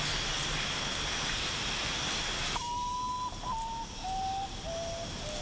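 Forest ambience: a steady hiss with faint high insect-like bands. About halfway in, it thins and a series of five clear notes steps down in pitch, each held about half a second.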